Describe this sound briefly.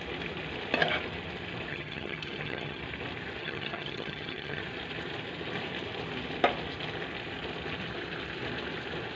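Vegetables sizzling steadily in a frying pan as they finish cooking, with a metal spoon stirring and clinking sharply against the pan now and then.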